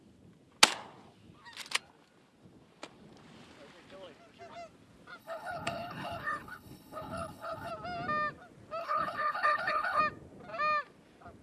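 Two sharp shotgun shots about a half and one and a half seconds in, the first the loudest. From about three and a half seconds in until near the end, Canada geese honk in quick clusters of rising-and-falling honks.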